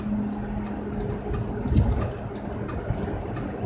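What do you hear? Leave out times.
A car driving, its engine and tyre noise heard from inside the cabin.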